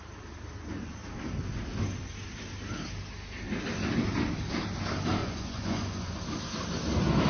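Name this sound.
outdoor noise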